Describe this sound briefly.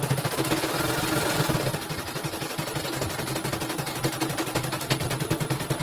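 CNY computerized embroidery machine stitching in the hoop: a fast, continuous clatter of needle strokes over a steady motor hum, played back sped up.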